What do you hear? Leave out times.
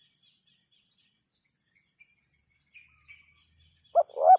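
Spotted dove cooing: phrases of several short, soft coo notes in quick succession.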